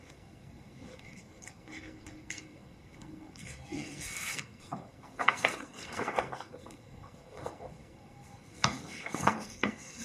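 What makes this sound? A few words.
pencil writing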